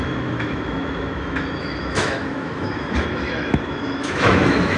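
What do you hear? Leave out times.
Inside an R62A subway car running along the track: a steady rumble and hum.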